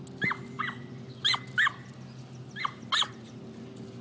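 A dog giving short, high-pitched yips, six in all, in three quick pairs, each yip falling in pitch.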